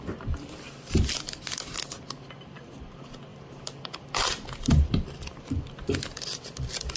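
Foil wrapper of a Panini Chronicles baseball card pack crinkling as it is torn open by hand, in short crackles with one sharp rip about four seconds in.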